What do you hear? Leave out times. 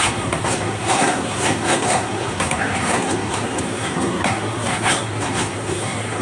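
Metal slotted spatula scraping and tapping against a steel kadhai as a thick onion-tomato paste is stirred and fried. Irregular scrapes and clicks come over a faint steady hiss.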